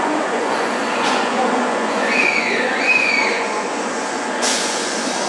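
Kintetsu 7000 series electric train coming to a stop at an underground station platform: steady running noise with two brief, falling squeals from the brakes in the middle, then a sudden hiss of air near the end.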